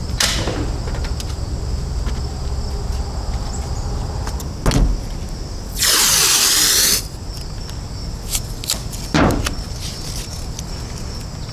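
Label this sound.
power tool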